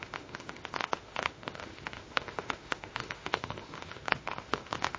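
Irregular small clicks and crackles of dry sticks as a hand presses and shifts them on a cord-lashed stick frame, several a second.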